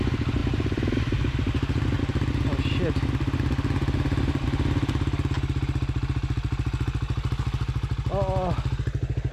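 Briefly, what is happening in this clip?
Dirt bike engine running at low, steady revs as the bike is ridden slowly over a rough, rocky trail, with occasional knocks and clatter.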